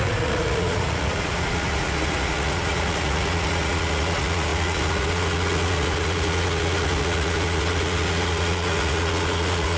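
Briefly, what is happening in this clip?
2005 Range Rover HSE's 4.4-litre V8 starting from cold.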